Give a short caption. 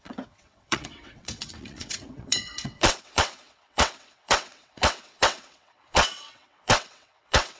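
A competitor fires a Limited-division competition pistol in rapid strings, mostly in quick pairs of shots.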